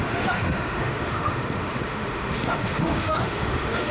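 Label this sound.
shouting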